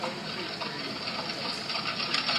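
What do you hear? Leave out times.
Rapid, irregular clicking and clattering with a faint hiss beneath, a mechanical-sounding effect on the projection show's soundtrack.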